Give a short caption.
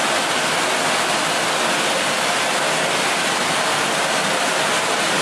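Silver stage firework fountain with red pistil, 5-metre spray, burning with a steady rushing hiss of spraying sparks.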